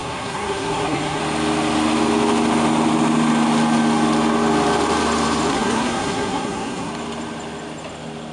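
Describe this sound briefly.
Holmer Terra Variant self-propelled slurry applicator with a disc harrow driving past.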